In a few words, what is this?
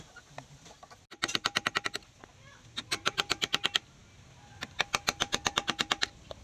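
hammer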